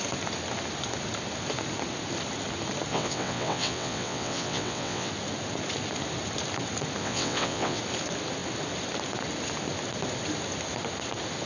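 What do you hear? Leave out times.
Steady rain: a constant hiss with many close, sharp drops tapping irregularly throughout.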